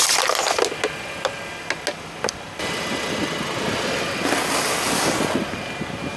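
Plastic drink bottles bursting under a car tyre, liquid spraying out in a loud hiss over a rapid run of pops and crackles, then a few separate sharp plastic clicks. After a sudden drop in level, a softer crunching as stacked round biscuits crumble under the tyre, about four seconds in.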